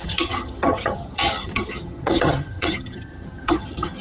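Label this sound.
frying pan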